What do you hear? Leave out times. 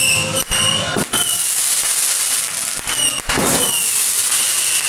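Fireworks going off: a dense, continuous crackling and hissing with many sharp bangs.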